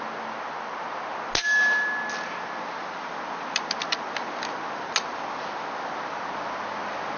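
A single shot from a 6.35 mm (.25 cal) PCP air rifle about one and a half seconds in: a sharp crack with a ringing tone trailing it for about a second. A run of light clicks follows around four seconds in, then one more sharp click a little after five seconds.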